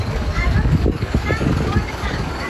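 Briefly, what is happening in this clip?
City street ambience: a steady low rumble of vehicle engines and traffic, with faint voices of passers-by.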